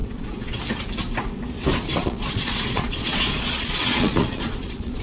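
Rustling and crinkling of clothing and plastic packaging being handled, starting about one and a half seconds in with a few soft knocks; faint room tone before that.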